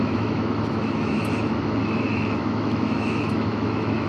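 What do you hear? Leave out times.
Diesel-hydraulic shunting locomotive (LDH class 82) with its engine running steadily.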